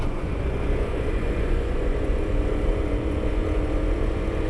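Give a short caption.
A 300 cc scooter engine running at a steady cruise, under heavy wind rush on the microphone.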